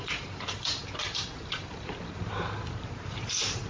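Close-miked eating of spicy noodles: a run of short wet mouth clicks and smacks while chewing, then a louder slurp about three and a half seconds in.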